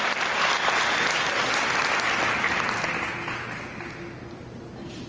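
Crowd of spectators applauding after a tennis point, the clapping dying away about three and a half seconds in.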